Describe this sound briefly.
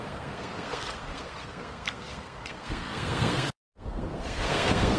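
Small waves washing onto a sandy beach, with wind buffeting the microphone in a low rumble.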